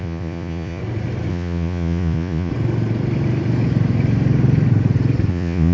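Two motorcycles running along a dirt track, their engines growing steadily louder as they approach and pass close by near the end.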